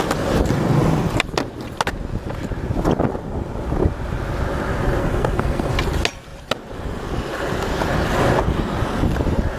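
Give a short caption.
Skateboard wheels rolling over rough pavement, with repeated sharp clacks of the deck popping and landing during flatground tricks.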